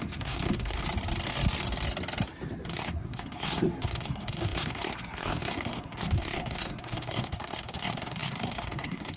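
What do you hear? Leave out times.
Conventional big-game fishing reel being cranked against a heavy hooked fish, its gears giving a rapid, continuous clicking.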